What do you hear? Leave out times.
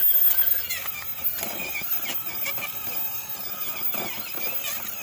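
Electric RC rock crawler picking its way over a boulder: short stop-start bursts of motor and gear whine with clicks and knocks of tyres and chassis on rock.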